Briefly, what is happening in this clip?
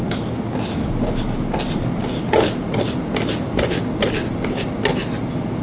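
Fine-mesh stainless steel sieve shaken and tapped over a glass bowl, sifting cocoa powder and flour: a string of soft, uneven rattling taps.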